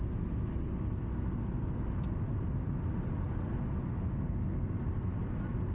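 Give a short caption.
Car interior noise while driving: a steady low engine and road rumble inside the cabin.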